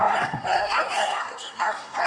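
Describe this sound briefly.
Dogs barking and yipping in rapid, irregular bursts.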